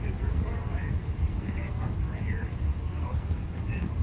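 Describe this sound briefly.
Steady low hum of an idling emergency-vehicle engine.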